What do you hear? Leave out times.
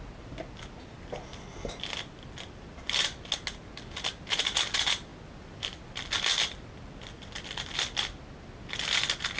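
3x3 speedcube being turned fast by hand: bursts of plastic layers clicking and rattling, broken by short pauses.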